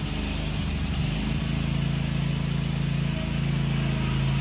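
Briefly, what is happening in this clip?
Troy-Bilt Mustang Z54 zero-turn mower's engine running steadily just after starting.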